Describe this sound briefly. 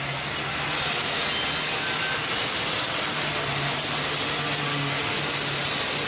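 Steady factory machinery noise.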